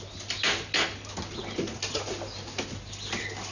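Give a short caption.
Cardboard box being opened by hand.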